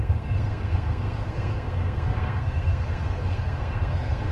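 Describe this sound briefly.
Steady low rumble of a moving freight train.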